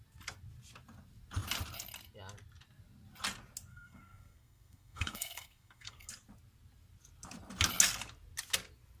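Motorcycle kick-starter kicked four times, a couple of seconds apart, each kick a short clatter with a low thump as the engine is turned over without running. The drain bolt is out and the kicks push the last of the old oil out of the crankcase.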